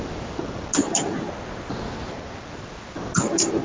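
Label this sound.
computer mouse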